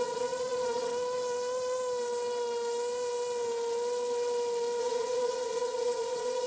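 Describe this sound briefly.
ZMR250 quadcopter's brushless motors and propellers whining at a steady pitch in flight, the pitch wavering slightly with throttle, heard from the camera on board.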